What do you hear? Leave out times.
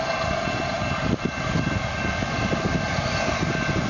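Hi-rail flash-butt welding truck's diesel engine running as it rolls along the rails over the crossing, its rumble growing as it comes close and passes.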